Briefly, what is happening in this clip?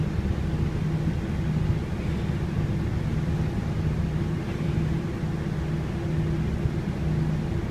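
JR Tokai KiHa 11 diesel railcar heard from inside the passenger cabin: a steady low engine hum with a pulsing drone as the car rolls slowly along a station platform.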